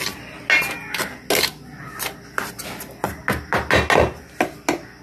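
A plastic spoon knocking and scraping against a steel mixing bowl as dry flour and spices are stirred together: a string of irregular knocks, thickest about three to four seconds in.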